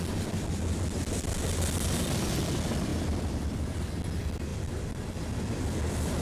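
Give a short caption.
Covered hopper cars of a freight train rolling past close by.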